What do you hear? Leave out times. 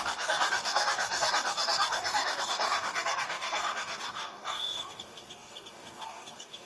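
HO-scale model trains running on a layout: the MTH K4 Pacific steam locomotive's sound and running gear give a steady mechanical rasp.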